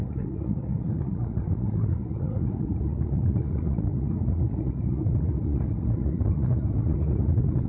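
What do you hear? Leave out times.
Steady low roar of engine and airflow noise inside the cabin of a Boeing 777 airliner descending on approach with its flaps extended.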